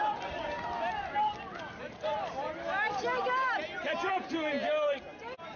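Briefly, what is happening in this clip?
Spectators shouting and cheering at passing runners, many voices overlapping.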